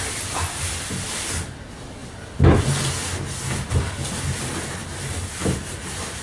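Cloth wiping over the wooden side of a cedar chest, with one sharp knock about two and a half seconds in, the loudest sound, and a few lighter bumps.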